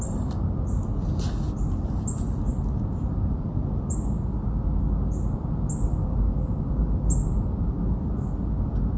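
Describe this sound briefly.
Outdoor background.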